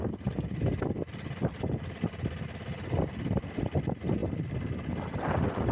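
Strong wind buffeting the microphone in a low, fluttering rumble, over the wash of a choppy sea around a small outrigger boat.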